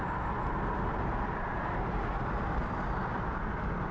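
Steady road and tyre noise heard inside a car's cabin while it drives along a multi-lane highway.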